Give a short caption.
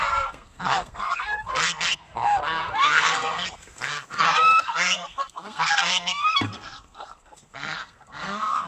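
A flock of domestic geese honking.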